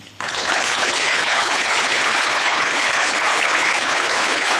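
Audience applauding: the clapping of a roomful of people breaks out suddenly about half a second in and keeps up steadily.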